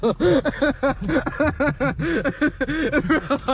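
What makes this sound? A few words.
laughter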